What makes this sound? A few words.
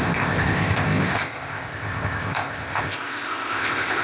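impact wrench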